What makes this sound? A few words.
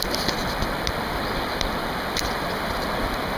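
clicks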